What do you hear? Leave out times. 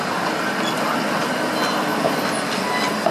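Translohr rubber-tyred guided tram passing along a street, heard over steady road-traffic noise.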